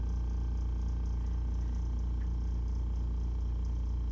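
Air compressor running steadily with a low, even hum, pumping up its tank to pressure-test an air line for a leak.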